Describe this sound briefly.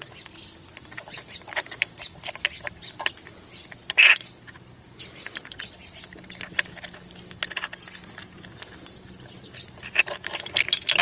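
Small metal clicks and clinks as wire is twisted through the holes of a bell's metal hub and the metal bell parts are handled.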